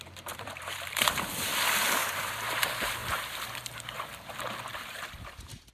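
A Belgian Malinois leaping off a dock and hitting the lake water with a big splash about a second in, followed by the wash and churning of water as the dog swims out to its toy.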